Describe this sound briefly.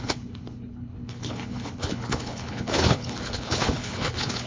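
Plastic packaging crinkling as a clear vinyl handbag organizer is handled and pulled out of its wrapping bag.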